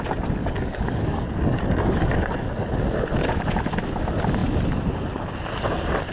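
Mountain bike ridden downhill on a dirt trail: wind rushing on the microphone and tyres rolling over dirt and dry leaves, with frequent small clicks and knocks as the bike bumps along.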